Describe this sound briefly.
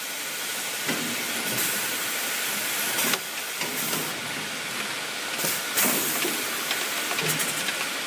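PET water-bottle packing line running.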